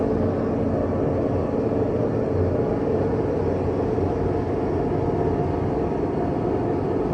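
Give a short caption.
Steady low mechanical hum with a soft even hiss: indoor room tone.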